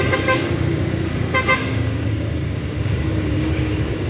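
Vehicle horn sounding two short blasts, the first about half a second long and the second shorter about one and a half seconds in, over the steady low rumble of passing engines.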